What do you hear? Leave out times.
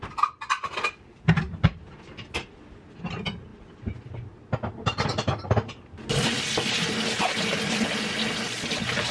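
Dishes clattering and clinking as they are handled and put away.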